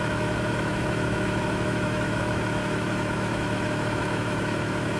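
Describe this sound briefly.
Kawasaki Ninja 400's parallel-twin engine through its stock exhaust, running steadily at cruise.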